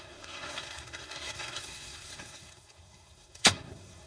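Cognac poured from a bottle into a plastic bag of spinach, the bag crinkling as it is handled. A single sharp knock near the end, a knife hitting the metal grill grate while cutting an avocado.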